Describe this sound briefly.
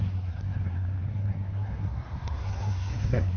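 ATV engines running at low revs, a steady low hum with little change in pitch.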